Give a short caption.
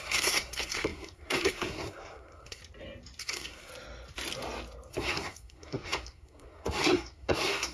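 Irregular scraping and rustling as a red plastic slotted spatula scrapes soft roasted pumpkin flesh off its peel on parchment paper.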